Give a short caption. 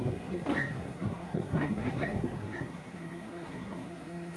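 Inside a JR 205 series electric commuter car standing at a station with its doors open: a steady hum from the onboard equipment.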